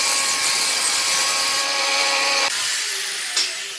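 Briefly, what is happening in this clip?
Bandsaw running with a steady hum while its blade cuts through a wooden workpiece.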